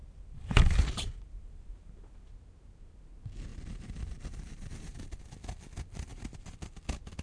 scissors cutting paper
cutting, paper, scissors